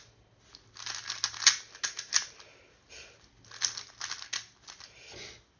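A 3x3 speedcube's plastic layers turned fast by hand during a speed solve: a rapid clatter of clicks in two quick flurries, with a pause of about a second between them.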